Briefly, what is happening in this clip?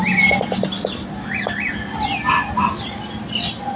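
Several small birds chirping faintly, with many short, overlapping calls all through, over a low steady hum and a few sharp clicks.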